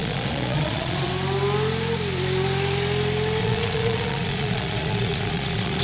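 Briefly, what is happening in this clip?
Onboard sound of a track-day vehicle's engine as it slows.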